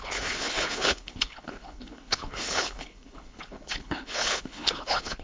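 Close-miked chewing and biting, with irregular sharp wet clicks and crunches, as a person eats braised rib meat.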